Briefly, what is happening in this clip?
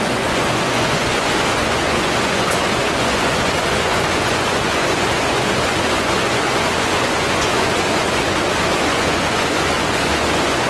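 Steady rain falling, an even unbroken hiss with no single drops standing out.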